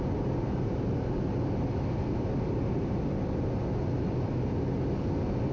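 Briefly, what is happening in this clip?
Cabin noise of a Cessna 208B Caravan in flight: its single Pratt & Whitney PT6A turboprop and propeller give a steady drone with a low hum.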